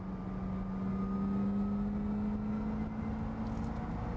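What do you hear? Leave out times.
Supercharged V8 of a Callaway C16, heard from inside the cabin while driving. The engine note climbs and drops several times as the car accelerates and eases off, over steady road and wind noise.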